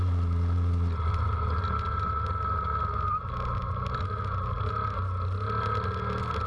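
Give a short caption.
Dirt bike engine running while riding.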